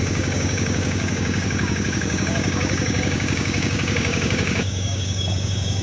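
An engine running steadily at idle, a fast even pulsing hum, with its sound shifting a little near the end.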